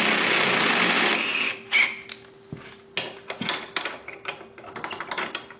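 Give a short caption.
Metalworking on a steel winch mount.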